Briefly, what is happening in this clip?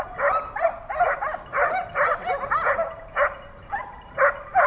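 Hunting dogs on a wild boar hunt barking and yelping in a fast, almost unbroken run.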